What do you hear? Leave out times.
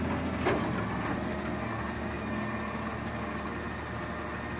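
McNeilus front-loading garbage truck lifting a container over the cab and dumping it into the hopper.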